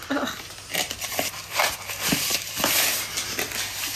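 A fork scraping and clicking against a plastic mixing bowl as shortening and sugar are creamed together by hand, in uneven strokes.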